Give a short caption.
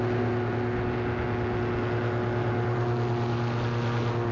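Engine and propeller of a light aircraft running steadily in flight.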